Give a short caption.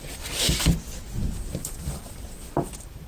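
Hands handling an old wooden walking stick on a tabletop: a few soft knocks of the wood against the table, with brief rubbing and rustling in between.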